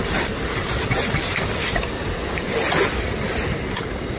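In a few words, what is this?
handling noise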